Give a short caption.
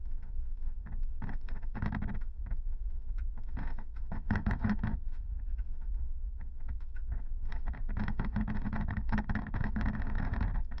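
Car driving on a rough gravel road: a constant low rumble of tyres on the dirt.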